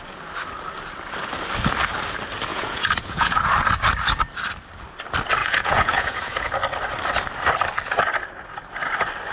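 Irregular scraping, rustling and knocking of a player moving with gear close to the microphone, with thumping steps among it.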